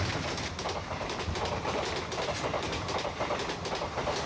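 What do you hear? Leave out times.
Twin WDM-3A diesel locomotives blare their horn in one long multi-tone blast, broken only for moments.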